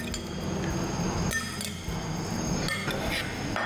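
Kitchen utensil clinking against a frying pan and dishes as gnocchi are added to a vegetable sauce and moved around: three short clusters of clinks about a second and a half apart, then a brief scrape near the end.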